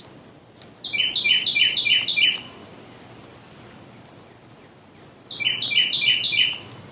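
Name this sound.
songbird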